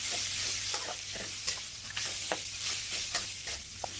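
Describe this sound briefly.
Minced pork sizzling in hot oil in a metal wok, while a metal spatula scrapes and clinks against the pan, breaking the meat up and stirring it. Steady frying hiss with irregular scraping strokes, some ringing briefly.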